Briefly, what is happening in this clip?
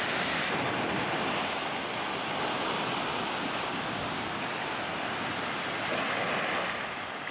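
Small waves breaking and washing up a sandy beach.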